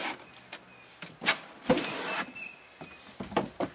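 Rustling, scraping and knocking as the inflatable kayak's hose and gear are stuffed into its fabric carry bag and the cardboard box is handled. There are a few sudden bursts of noise, with a sharp thump about one and a half seconds in.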